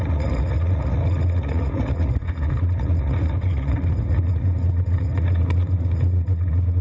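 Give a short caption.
Loud, steady low rumble of road vibration and riding noise picked up by a seat-post-mounted action camera on a moving bicycle, with city street traffic mixed underneath.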